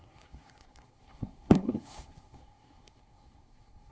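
Flour dough being kneaded by gloved hands in a stainless steel bowl: irregular soft squishes and taps, with one louder knock against the bowl near the middle.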